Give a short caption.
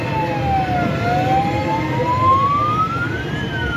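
A vehicle siren wailing.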